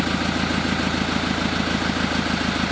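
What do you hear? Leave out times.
Fiat 70-66 DT tractor's four-cylinder diesel engine idling steadily with an even beat, running smoothly after a cold start.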